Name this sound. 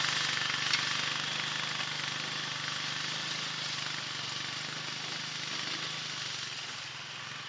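ATV engine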